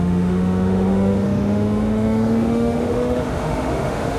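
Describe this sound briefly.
2018 BMW M2's turbocharged straight-six heard from inside the cabin under hard acceleration, its pitch climbing through the gears with upshifts.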